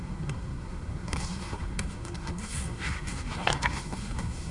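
A picture book's pages being turned: a few soft paper rustles and scrapes over a steady low room hum.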